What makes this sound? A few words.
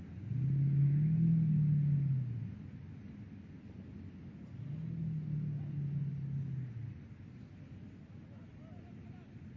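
road traffic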